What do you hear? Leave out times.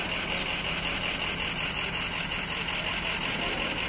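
People talking in the background over the steady sound of an idling vehicle engine, with voices rising more clearly at two points.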